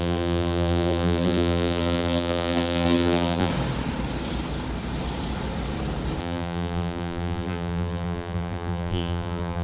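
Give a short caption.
Car road noise heard from inside the cabin while driving in city traffic: a low engine and tyre rumble.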